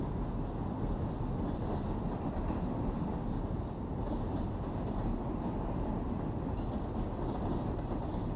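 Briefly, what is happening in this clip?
Canadian Pacific freight train of double-stacked intermodal container cars rolling across a steel trestle bridge: a steady rumble of wheels on rail with faint repeated clicking.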